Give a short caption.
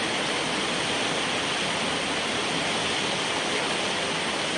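Water rushing steadily through a large metal culvert pipe, gushing around a person's legs as beaver dam debris is cleared and the flooded water drains, heard from inside the pipe.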